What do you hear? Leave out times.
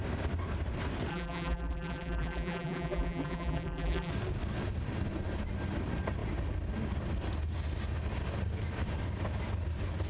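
Freight train's covered hopper cars rolling past, a steady low rumble with wheels clattering over the rail.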